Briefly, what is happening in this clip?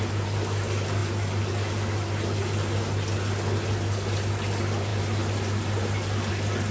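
Aquarium water pumps running with a steady electric hum over a constant wash of moving water.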